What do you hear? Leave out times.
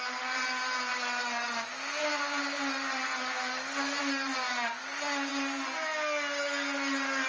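Angle grinder with a sanding disc sanding a wooden knife handle.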